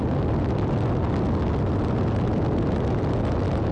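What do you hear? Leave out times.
Airbus H125 (Esquilo B3e) single-turbine helicopter running steadily: a constant, loud rumble of turbine and rotor that holds one level throughout.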